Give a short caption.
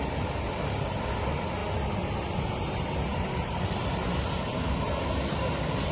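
Jet engines of a taxiing Boeing 737 airliner: a steady, loud rumbling hiss that holds at an even level throughout.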